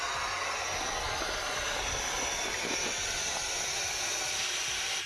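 Compressed air hissing steadily out of a diver's scuba set, cutting off abruptly near the end.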